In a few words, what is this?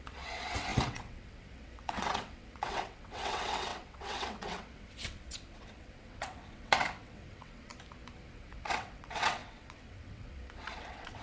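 toy car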